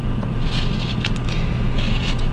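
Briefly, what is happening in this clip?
Soft paper handling: a white colour pencil scratching on paper around a paper snake tracer, with light taps and rustles.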